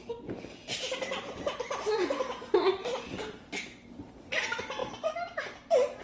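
A baby laughing in several bouts of belly laughter, with short pauses between them.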